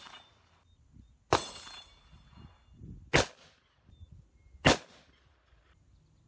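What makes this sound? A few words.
revolver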